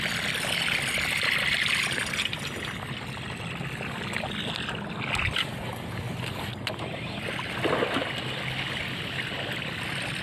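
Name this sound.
water lapping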